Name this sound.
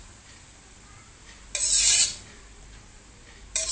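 spoon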